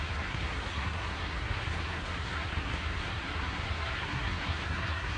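Blue Ford diesel tractor engine running steadily while pulling a mounted plough through stubble, a low, even rumble.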